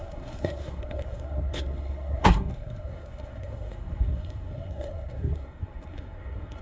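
A low steady hum, then a car door shuts with a single loud thump about two and a half seconds in, and the hum stops with it. A few faint clicks follow.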